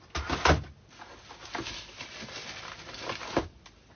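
Bubble wrap and plastic-wrapped packs crinkling and rustling as items are rummaged out of a cardboard box. There are two knocks about half a second in, then a steady rustle.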